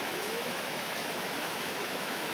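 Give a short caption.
Small woodland brook running over stones and fallen branches in a little cascade: a steady, even rush of water.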